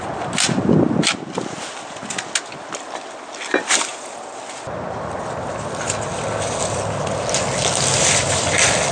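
Sharp clicks and twig-like snaps, several in the first four seconds and loudest in the first second and a half, then from about five seconds in a steady crackling and rustling of movement through dry brush, with more small clicks.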